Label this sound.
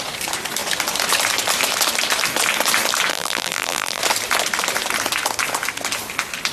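applause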